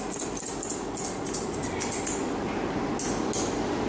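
Grooming scissors snipping the facial hair of a West Highland terrier: a quick run of short, crisp snips for about two seconds, then a pause and two more snips.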